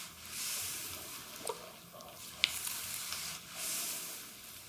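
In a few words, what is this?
massage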